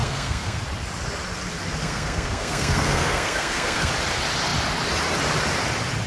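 Wind buffeting the microphone with a steady low rumble, over the hiss of small surf washing onto the beach, which swells a little about two and a half seconds in.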